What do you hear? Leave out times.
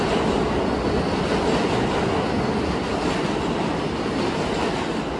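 New York City subway trains running through an underground station: a steady rumble with wheels clattering over rail joints.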